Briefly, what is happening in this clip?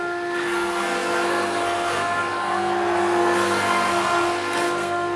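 Baran 4YT60 wood shaving machine running under load as it turns out bedding shavings: a steady machine hum with several held tones over a hiss.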